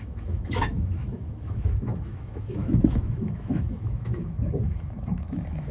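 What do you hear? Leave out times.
Volvo Penta 8.1L V8 marine inboard engine idling after a cold start, heard from the open engine compartment, with a few brief sharper noises over the low engine sound.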